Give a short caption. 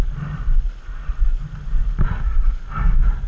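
Footsteps and gear handling noise from a player moving across a paintball field with a body-mounted camera.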